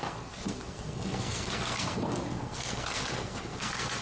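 Rustling and soft scraping of hands and clothing moving right next to a clip-on microphone, in a few uneven bursts as glasses are put on.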